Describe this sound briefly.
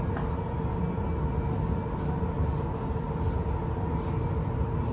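Steady mechanical drone with a constant hum over a low rumble, with a few faint clinks of forks and knives on iron steak plates.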